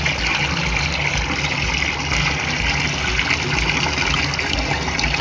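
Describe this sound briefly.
A bucketful of liquid poured in a steady stream into a large basin already full of liquid, a continuous splashing pour.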